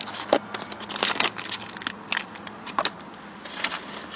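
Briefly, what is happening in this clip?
Muffled, indistinct voices over a low steady hum, with frequent crackling clicks on the recording.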